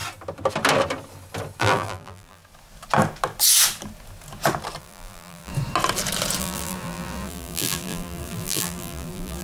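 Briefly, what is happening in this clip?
Kitchen knife chopping garlic chives and onion on a thick wooden cutting board.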